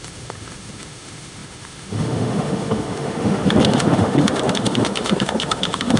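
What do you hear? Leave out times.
Recorded thunderstorm ambience.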